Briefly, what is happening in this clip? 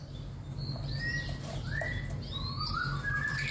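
A caged Fischer's lovebird calling.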